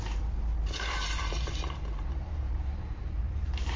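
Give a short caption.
Roasted peanuts rattling and clattering into a plastic tub in a few short spells.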